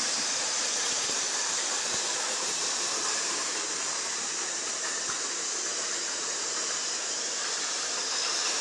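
Electric model train running on its track: a steady whirring hiss from the locomotive's motor and the wagons' wheels rolling on the metal rails, a little louder near the end.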